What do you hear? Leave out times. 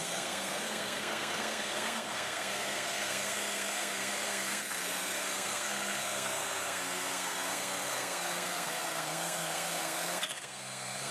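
Blue Ford pulling tractor's diesel engine at full throttle, loud and steady with a high whine on top, as it hauls the weight sled down the track.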